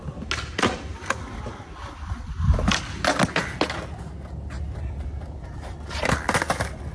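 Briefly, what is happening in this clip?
Skateboard on concrete: a low steady rumble of wheels rolling, with sharp clacks of the board popping and landing at irregular intervals.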